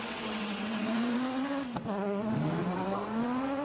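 Suzuki Swift rally car's engine revving hard, with tyres squealing on tarmac. About two seconds in there is a sharp crack as the engine pitch drops, then it climbs again, as with a gear change.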